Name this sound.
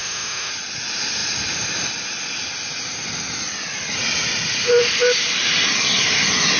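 steam locomotive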